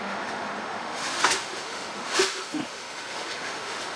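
A wire-mesh animal trap with a wooden frame is handled by hand, giving two sharp clicks about a second apart. A steady hiss of background runs under them.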